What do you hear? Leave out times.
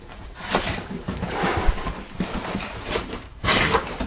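A cardboard shipping box being handled and opened by hand: irregular rustling and scraping of cardboard flaps, with knocks and thumps as the box is moved.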